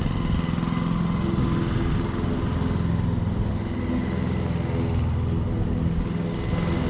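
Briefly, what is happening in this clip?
A motor running steadily, a low hum whose pitch wavers slightly, with a faint thin whine above it.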